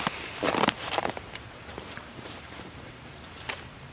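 Fabric rustling and handling noise as a blanket draped over a wire cage trap is moved, with a few light clicks; the rustling is strongest in the first second or so, then fades to scattered ticks, with one sharper click near the end.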